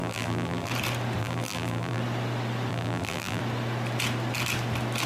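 Plastic 4x4 speed cube layers being turned, giving about ten sharp clacks in two quick groups, the second starting about three seconds in. A steady low hum runs underneath.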